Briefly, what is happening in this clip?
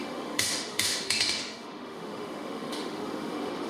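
Hand hammer striking hot damascus steel on an anvil.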